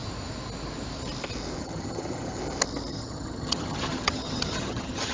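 Steady high-pitched chorus of insects such as crickets, with one sharp click about three seconds in and a scatter of lighter clicks after it.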